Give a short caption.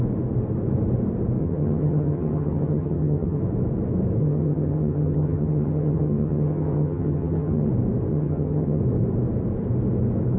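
Car driving at highway speed, heard from inside the cabin.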